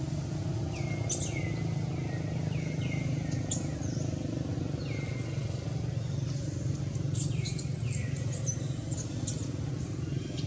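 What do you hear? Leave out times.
Birds chirping: short high calls that sweep down in pitch, coming in quick runs, over a steady low rumble.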